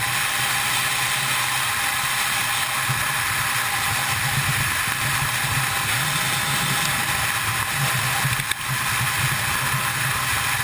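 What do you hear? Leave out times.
Kawasaki ZX-10R's inline-four engine running steadily at highway cruising speed, mixed with wind and road noise on the rider's camera.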